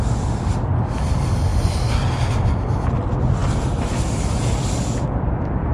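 Wind buffeting the microphone: a steady low rumble, with stretches of brighter hiss over it that stop about four and a half seconds in.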